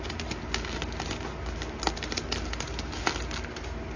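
Clear plastic packaging crinkling and rustling as it is handled, with irregular sharp clicks and crackles, the loudest about a second in and again a few times later.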